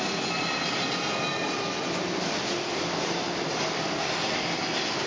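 Steady, loud rumble and rattle of a subway-style ride train moving through a dark tunnel on the Earthquake: The Big One attraction. A faint high squeal sounds over it for the first couple of seconds.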